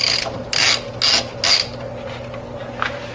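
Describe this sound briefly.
Ratchet wrench with a 14 mm long socket loosening the bolt that holds an air cleaner onto a Zenith carburetor.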